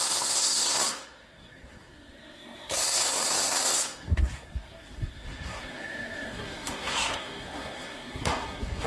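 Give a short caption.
MIG welder laying two tack welds on exhaust pipe against sheet steel.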